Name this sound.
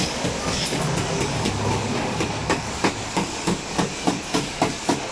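knocking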